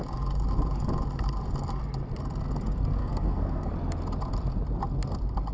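Steady low rumble of riding a road bike at slow speed, with a few faint clicks.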